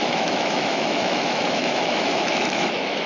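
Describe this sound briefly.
Chicken pieces sizzling in a frying pan, a steady hiss, with onion added to the pan.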